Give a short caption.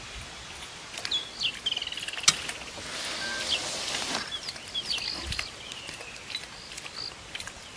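Small birds chirping repeatedly in short, quick calls, with scattered soft clicks and wet lapping from a spotted hyena drinking from a muddy puddle.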